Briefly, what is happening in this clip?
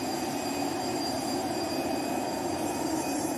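A 1325 CNC cutting machine runs steadily while its router spindle cuts a PVC sheet: a continuous whirring roar with a thin high whine over it and a few faint ticks.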